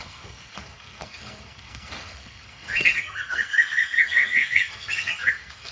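A bird singing: a quick run of chirping notes for nearly three seconds, starting about two and a half seconds in, over faint clicks.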